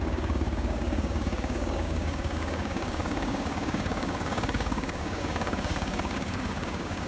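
Helicopter flying low overhead: a loud, steady, rapid beat of its rotor blades.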